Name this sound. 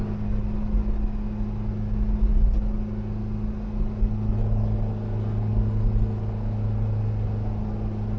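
van engine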